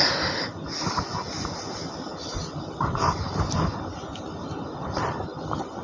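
A person's loud exhale close to the microphone at the start, fading within the first second. After it comes a quiet outdoor background with a few faint short sounds.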